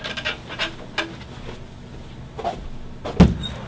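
A quick run of knocks and rattles, then one loud thump about three and a half seconds in.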